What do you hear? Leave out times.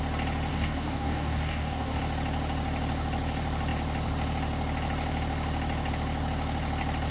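John Deere 1025R compact tractor's three-cylinder diesel engine idling steadily.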